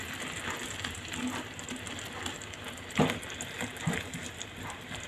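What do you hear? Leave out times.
Scattered knocks and clinks of a metal strainer and spatula against a nonstick frying pan as fried eggplant pieces are tipped into coconut-milk sauce and stirred.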